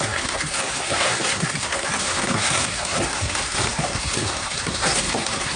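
A netful of fish thrashing in shallow water: dense, continuous splashing made up of many quick, overlapping slaps.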